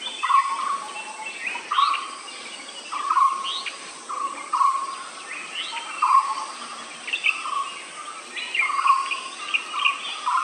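Blue-throated barbet calling: a low note, often doubled, repeated about every second and a half, with higher chirps over it.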